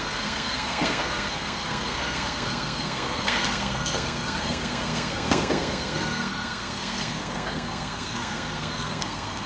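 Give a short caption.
Ambience of a large hall: a steady background hum with indistinct voices and scattered knocks and clatter.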